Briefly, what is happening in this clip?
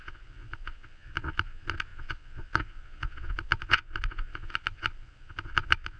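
Mountain bike riding fast down a rough forest singletrack: a constant irregular clatter of knocks and rattles as the bike and the camera jolt over roots and ruts, with rolling tyre noise underneath.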